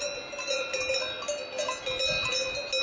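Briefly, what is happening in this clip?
Cowbells clanking irregularly on grazing cows.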